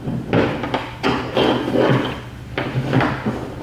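Several irregular clicks, knocks and short scrapes of a soldering iron tip and fingers working at a stuck solder joint on a gel blaster's gearbox motor terminal while it is being unsoldered.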